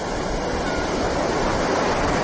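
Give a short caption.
Ocean surf sound bed.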